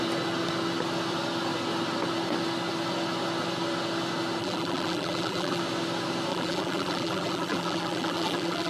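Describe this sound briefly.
Two Lamb 117500-13 vacuum motors of a Savage 1 electric truckmount carpet extractor running in parallel under load, pulling through 215 feet of 2-inch hose: a steady hum at a constant pitch.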